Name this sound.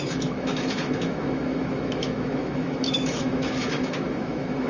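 coins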